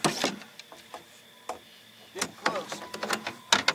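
Fishing reel cranked in uneven spurts, with clicks and short whirs, as a hard-pulling blue catfish is fought in toward the boat.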